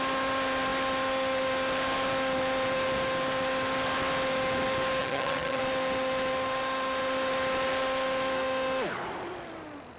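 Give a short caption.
RC model plane's electric motor and propeller heard from the onboard camera.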